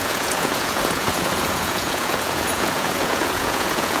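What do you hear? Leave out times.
Heavy rain falling steadily on a paved street, a continuous even hiss of rain on the wet road and surfaces.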